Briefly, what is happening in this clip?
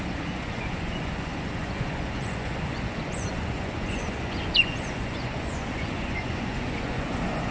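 Steady low rumble of road traffic.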